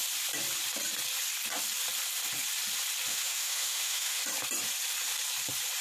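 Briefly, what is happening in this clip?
Vegetables sizzling in hot oil in a wok while a spatula stirs and tosses them, with frequent short clacks and scrapes against the pan.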